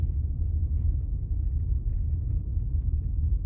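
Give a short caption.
Car driving along a campground road, a steady low rumble of engine and tyres heard from inside the cabin, with a few faint ticks.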